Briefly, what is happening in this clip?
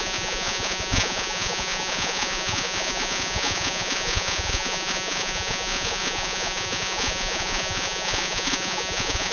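Tropical forest waterfall pouring down a rock face, a steady rush of falling water.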